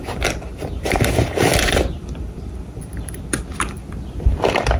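Hands rummaging in a small zippered pouch: soft rustling of fabric and the items inside, with a few light clicks and taps as a small item is taken out and handled.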